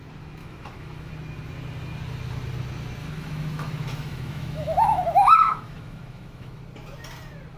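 Hill myna calling: a low hoot-like hum that swells over several seconds, then a loud wavering call rising in pitch about four and a half seconds in.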